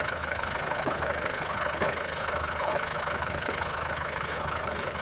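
Engine of a Tata utility vehicle idling steadily, with four sharp knocks roughly a second apart.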